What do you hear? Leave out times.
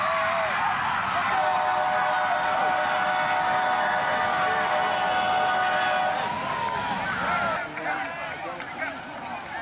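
Football crowd cheering and yelling, many voices overlapping.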